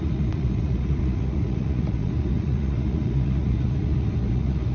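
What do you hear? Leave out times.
Steady low rumble inside the cabin of a Boeing 777-300ER on final approach, heard from a window seat beside its GE90 engine: engine and airflow noise, with a faint steady whine above it.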